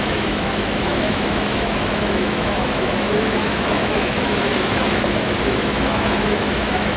Medellin Metro Busy Frequent Walla FormatA
Ambience and walla from a Medellin's metro station with frequent trains passing by Ambisonics Format A. Recorded with Zoom H3-VR.